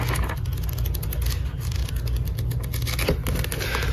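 Paperback book's pages being flipped through by hand: a run of soft paper flicks and ticks, with one sharper flick about three seconds in.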